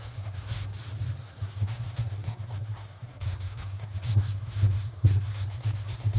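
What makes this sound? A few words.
pen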